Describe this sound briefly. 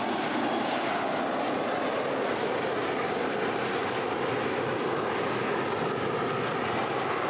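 A McDonnell Douglas MD-83 freighter's two rear-mounted Pratt & Whitney JT8D turbofans spooling up to takeoff power.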